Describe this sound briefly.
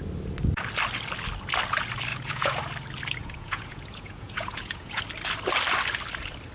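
Hands splashing and sloshing in shallow muddy water in short, irregular bursts, groping in the mud for fish.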